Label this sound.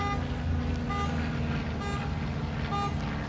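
vehicle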